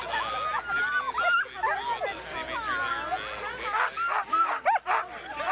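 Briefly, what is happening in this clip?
A team of harnessed sled dogs barking, yipping and whining all at once, the excited clamour of dogs straining to be let go at a race start.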